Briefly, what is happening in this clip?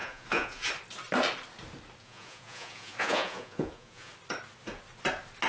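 Hultafors axe hewing the side of a green birch log on a chopping stump.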